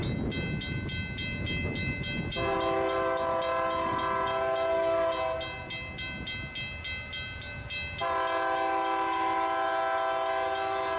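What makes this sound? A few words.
train horn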